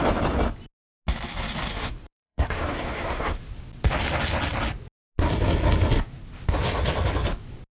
Sound effects > Objects / House appliances
Pencil scribbles/draws/writes/strokes fast for a short amount of time.